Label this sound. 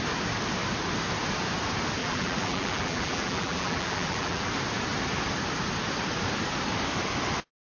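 river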